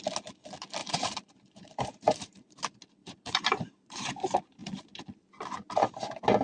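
Handling noise from a clear plastic sleeve and a clear plastic storage case: a short rustle of plastic, then scattered light taps and clicks as items are moved. A sharper knock comes near the end.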